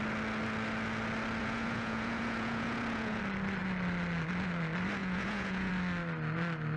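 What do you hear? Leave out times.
Formula 4 race car engine heard onboard at high revs, its pitch climbing slowly in each gear and dropping sharply at four upshifts.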